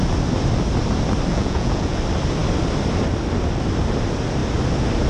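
Robinson R44 helicopter in flight: a steady rush of wind over the microphone, with low rotor and engine noise under it.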